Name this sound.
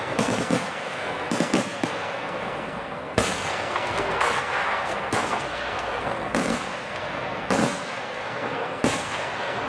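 fireworks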